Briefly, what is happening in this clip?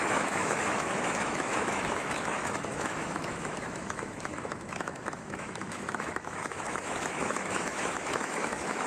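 Audience applauding, many hands clapping at once.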